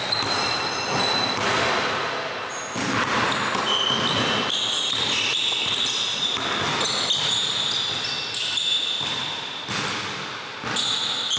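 A basketball bouncing on a hardwood gym floor in repeated dribbles, with sneakers squeaking sharply as the players cut and defend, echoing in the large hall.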